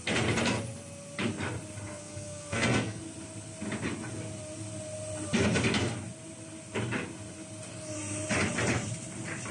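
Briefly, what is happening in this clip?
Komatsu PC240LC-8 hydraulic excavator running with a steady whine from its engine and hydraulic pump while the boom, arm and bucket are worked.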